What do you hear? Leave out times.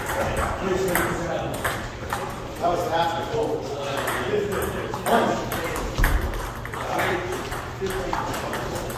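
Table tennis balls being struck by paddles and bouncing on the table during rallies: a run of short, sharp, light clicks at an irregular pace.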